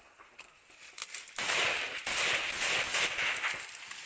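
Small-arms gunfire: a few scattered sharp shots, then from about one and a half seconds in a dense, loud stretch of rapid fire.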